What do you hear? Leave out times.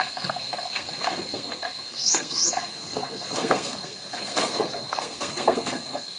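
An insect's steady, high-pitched trill runs on, with a few quick bird chirps.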